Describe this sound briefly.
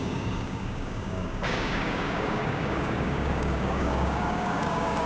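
A car approaching and passing close by.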